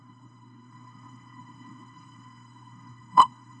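Film countdown leader beep: a single short, sharp beep about three and a half seconds in, over a low steady hum.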